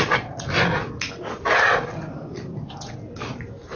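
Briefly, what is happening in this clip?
Two people eating yoghurt-soaked chaat: irregular wet clicks and smacks of chewing.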